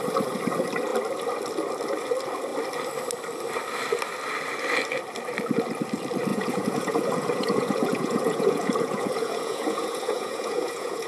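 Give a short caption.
Underwater sound of a scuba diver breathing.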